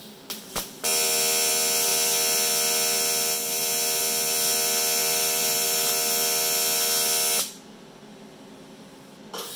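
AC TIG welding arc on aluminium: a loud, steady buzz that starts about a second in and cuts off suddenly about seven and a half seconds in, with a couple of clicks just before it starts. A short hiss comes shortly before the arc and again near the end.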